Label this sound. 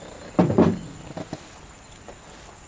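gas torch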